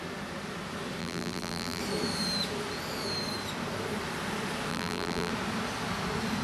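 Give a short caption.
Steady low rumble of road traffic.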